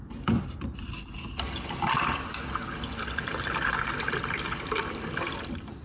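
Water from a countertop water dispenser pouring in a steady stream into a mug of coffee over ice cubes, from about one and a half seconds in until shortly before the end. A single knock comes about half a second in.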